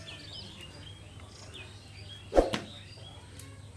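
A single sharp knock of cookware about two and a half seconds in, with a smaller knock just after it. Small birds chirp on and off underneath.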